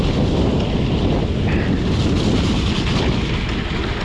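Steady wind buffeting the camera microphone at riding speed, over the rumble of a fat-tire e-bike's tyres on a wet gravel trail.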